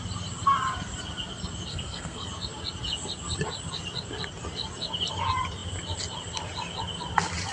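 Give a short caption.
Insects chirping in a steady high drone.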